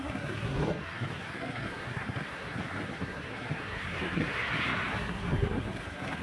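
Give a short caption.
Motorcycle riding at speed: wind rushing over the microphone on top of engine and road noise.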